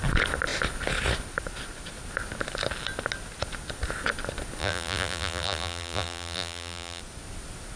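Handling noise from a small camera being moved and set down: a thump about half a second in, then scattered light clicks and taps that die away after about six seconds, leaving near silence.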